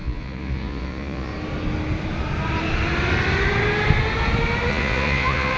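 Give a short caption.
Boeing 777-200's twin turbofan engines spooling up to takeoff thrust.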